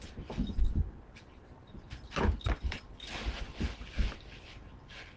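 Two kittens play-fighting on carpet and a plastic bag: scuffling and bumping, with a quick run of sharp knocks about two and a half seconds in, then bursts of plastic crinkling.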